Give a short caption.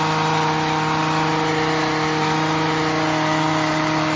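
Stihl HS45 two-stroke hedge trimmer running at full throttle while trimming shrubs.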